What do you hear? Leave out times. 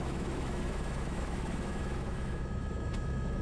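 Airbus H125 (AS350B3) helicopter running steadily, heard from the cockpit: a low, even rotor beat under a turbine whine of several steady tones.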